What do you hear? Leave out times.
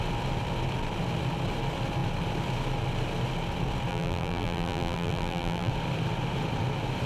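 Engines of a Skater 368 Supercat racing catamaran running at race speed, a loud, steady drone heard from inside its enclosed cockpit, mixed with the rush of the hull over the water.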